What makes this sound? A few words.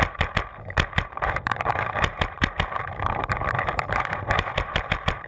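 paintball gun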